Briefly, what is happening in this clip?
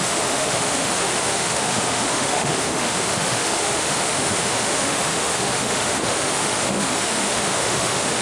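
Steady rushing hiss of water streaming past the hull of a moving glacier cruise boat.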